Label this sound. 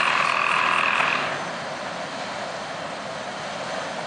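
animal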